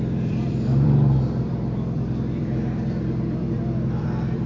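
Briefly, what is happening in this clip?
A steady low mechanical hum made of several fixed tones.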